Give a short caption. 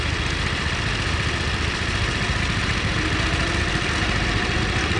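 A vintage tractor's engine running steadily while pulling a plough, with a high whine that slowly rises in pitch.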